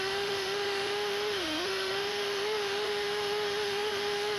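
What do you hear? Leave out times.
SH PT21-P3 3.48 cc nitro glow engine of a 1/8 RC buggy running at high, near-steady revs, its pitch dropping briefly and climbing again many times as the throttle is eased and reapplied.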